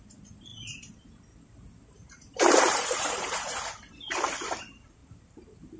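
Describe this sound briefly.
A hooked giant snakehead, tiring, thrashing at the water's surface: two loud splashes.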